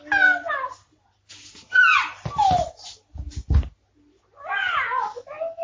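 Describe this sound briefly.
A toddler's voice making short, high cries that slide down in pitch, dinosaur noises for his T. rex toy, with a few dull thuds of the toy on the floor.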